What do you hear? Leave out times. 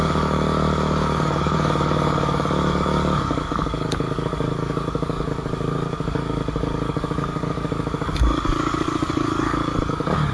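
2006 Yamaha 250F dirt bike's single-cylinder four-stroke engine: a stretch of faint scrapes and clicks.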